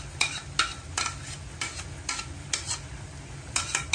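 A utensil clinking against a ceramic bowl and the cooking pot as yogurt is poured and scraped into the chicken: a run of sharp clinks, two or three a second, with a short pause about three seconds in, over a steady low hum.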